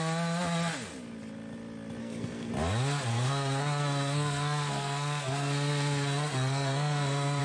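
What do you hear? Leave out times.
Small two-stroke New West 628 chainsaw at full throttle cutting into a sengon trunk, its engine pitch wavering as the chain bites into the wood.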